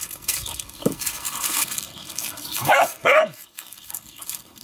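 A dog barks twice in quick succession about three seconds in, each bark dropping in pitch, with a fainter yelp earlier. Aluminium foil crinkles briefly at the start as it is folded.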